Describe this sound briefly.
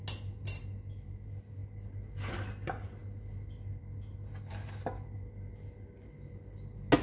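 A metal spoon clinking and scraping against a metal oven tray of sliced tomatoes and onions, in a few separate knocks.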